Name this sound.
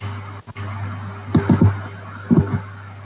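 computer clicks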